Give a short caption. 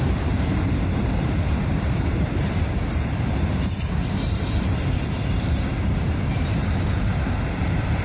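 Freight train of autorack cars rolling past at speed: a steady rumble of steel wheels on rail with clickety-clack over the rail joints.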